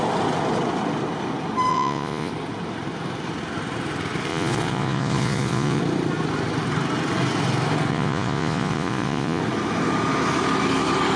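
Road traffic noise: vehicle engines running, growing louder about four and a half seconds in, with one short high-pitched toot about one and a half seconds in.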